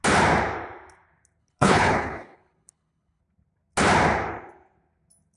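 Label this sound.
pistol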